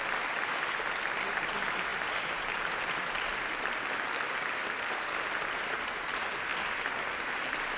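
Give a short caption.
Large audience applauding.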